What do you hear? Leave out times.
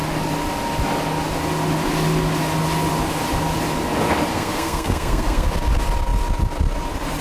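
Motorboat with outboard power running at speed, a steady engine hum and whine over rushing water and wind.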